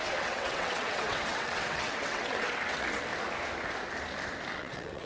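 Audience applauding, dense clapping that dies down near the end.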